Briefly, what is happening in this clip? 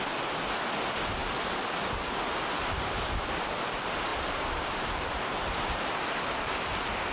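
Steady rush of wind and sea surf, with low gusts of wind buffeting the microphone.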